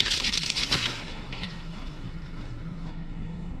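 Dry twigs and brittle dead brush crackling and snapping as a hand grabs and pulls at a dead branch, for about the first second. A steady low rumble runs underneath throughout.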